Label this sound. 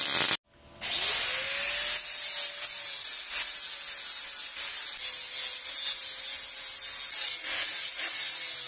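angle grinder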